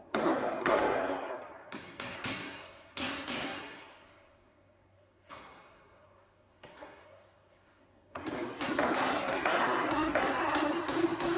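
Hammer blows on timber. About ten irregular strikes come first, then a quick steady run of about three blows a second with a ringing tone under it.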